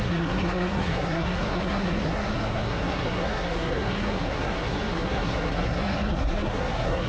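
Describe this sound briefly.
Cabin noise of a TNSTC bus driving at speed: a steady engine hum under road and wind noise.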